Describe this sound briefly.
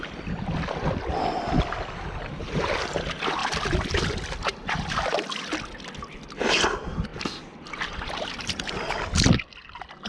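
Sea water sloshing and splashing around a camera held at the water's surface, with splashes as a diver scoops handfuls of water onto his face.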